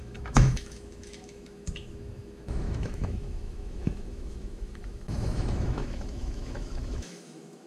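Eggs frying in a nonstick pan: a sharp knock under half a second in, then a sizzle that swells about two-thirds of the way through and drops away near the end, over a faint steady hum.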